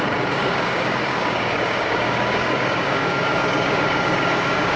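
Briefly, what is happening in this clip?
Crane truck's engine running steadily while it drives the hydraulic boom lifting a concrete septic tank, its speed rising and falling several times as the crane is worked.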